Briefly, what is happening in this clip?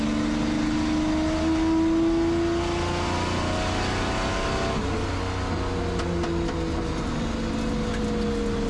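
Jaguar XJS V12 race engine heard from inside the cockpit at racing speed, its pitch climbing as it accelerates and dropping as the driver lifts, several times over, with road and wind noise underneath.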